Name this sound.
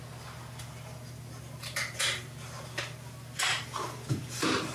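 object handling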